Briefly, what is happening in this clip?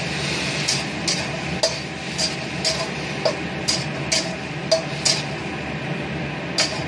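Shrimp and onions sizzling in a stainless steel wok while a metal slotted spatula stirs them, clinking and scraping against the pan in irregular knocks.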